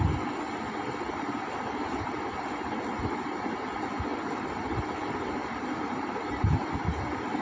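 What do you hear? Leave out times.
Steady hiss of background noise.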